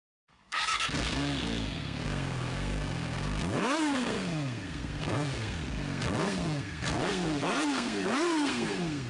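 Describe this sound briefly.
Yamaha R6 inline-four with an Akrapovič titanium exhaust, revved repeatedly in short blips that rise and fall quickly.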